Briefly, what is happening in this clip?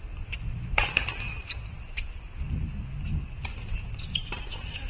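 Outdoor court ambience between tennis points: a steady low rumble with a scatter of short sharp taps.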